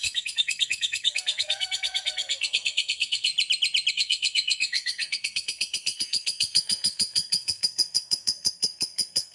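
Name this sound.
lovebird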